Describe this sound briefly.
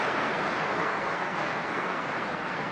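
Audience applauding.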